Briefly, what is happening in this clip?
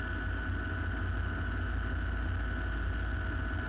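Light turbine helicopter in flight, heard from inside the cockpit: a steady high turbine whine over a constant low rotor and engine rumble.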